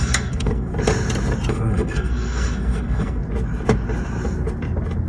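Scattered light clicks and rustles from hands working the wiring inside an old air handler's electrical box, over a steady low hum.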